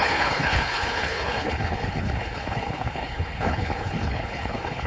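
Atlas amphibious ATV's engine idling with a low, uneven rumble. A loud hiss over it fades out about one and a half seconds in.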